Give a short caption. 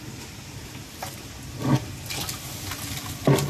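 Ginger-garlic paste being tipped and scraped from a plastic bowl into a large cooking pot of raw mutton. There are a few sharp knocks of the bowl against the pot.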